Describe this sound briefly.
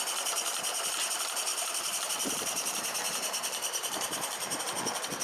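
Accucraft live-steam Lynton and Barnstaple 'Lew' garden-railway locomotive running, with a rapid, even beat and a steady hiss of steam.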